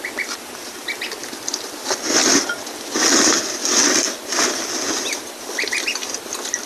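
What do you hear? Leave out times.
Week-old Pekin, Rouen and Swedish Black ducklings peeping softly in short scattered chirps.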